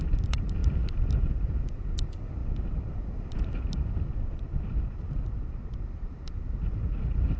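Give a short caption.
Storm-force wind buffeting the microphone with a continuous low rumble, over the wash of heavy surf, with scattered sharp ticks against the microphone.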